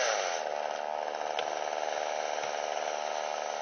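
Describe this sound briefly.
Two-stroke chainsaw cutting through a tree trunk at high revs, its pitch sagging and recovering as the chain bogs in the wood. It drops away several times between cuts.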